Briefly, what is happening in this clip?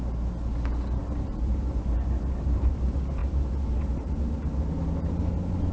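Vehicle engine and road noise heard inside the cab, a steady low rumble as the vehicle pulls away from a stop, turns and drives on. A few faint ticks sound over it.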